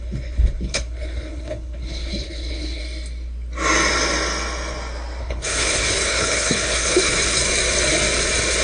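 Running water, as from a tap: a rush about four seconds in, then a steady hiss that starts suddenly about five and a half seconds in.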